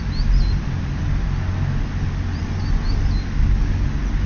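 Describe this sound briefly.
Low rumble of wind.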